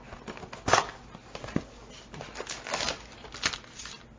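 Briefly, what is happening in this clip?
A cardboard Panini Prizm football card box being handled and opened by hand: irregular rustling and crinkling of its wrapping and cardboard, with a few sharp clicks.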